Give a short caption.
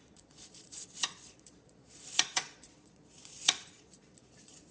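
Kitchen knife cutting a green bell pepper and an onion on a cutting board.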